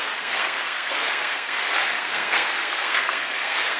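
Steady rustling and swishing of a costume's raffia strands and satin as the wearer moves in it.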